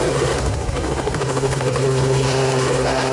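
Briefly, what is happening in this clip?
Helicopter engine and rotor running close by with a fast, steady blade beat as it lifts off.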